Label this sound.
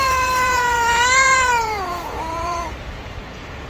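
cat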